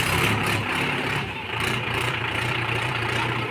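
Mahindra tractor's diesel engine running steadily under load, a low even hum, as its rear wheels dig into loose dirt and its front wheels lift off the ground.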